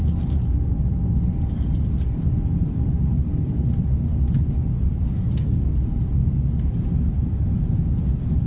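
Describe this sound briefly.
Airliner cabin noise during landing: a loud, steady low rumble of the aircraft on the runway.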